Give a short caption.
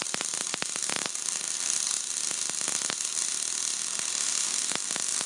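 MIG welding arc on steel pipe, a steady crackling sizzle.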